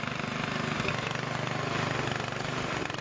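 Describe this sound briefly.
Engine running steadily at idle, from a tractor-drawn sanitizer tanker and its engine-driven spray pump.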